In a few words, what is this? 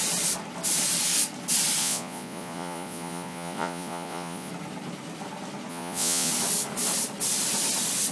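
spray gun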